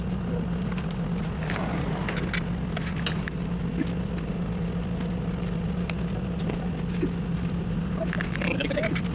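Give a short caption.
A steady low hum with scattered faint clicks and taps as a bare drive circuit board and its cables are handled.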